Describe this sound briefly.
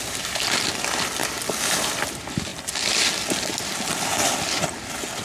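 Footsteps through dry scrub and heather, with branches and leaves brushing against clothing: an irregular crunching and rustling with no steady rhythm.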